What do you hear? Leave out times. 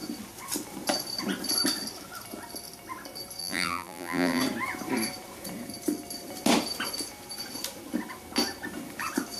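Shetland sheepdog puppy playing with a squeaky plush toy: short squeaks from the toy mixed with the puppy's small whines and yips, in clusters.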